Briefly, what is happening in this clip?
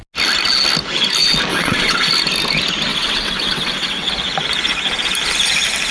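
Fishing reel being cranked in a steady, fine ratcheting whirr while a hooked asp is played on a sharply bent rod.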